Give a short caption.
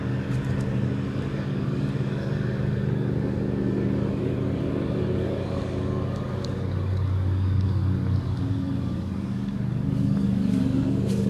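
Lawn mower engine running steadily.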